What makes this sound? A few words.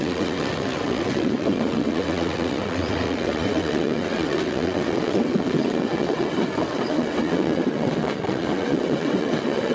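passenger train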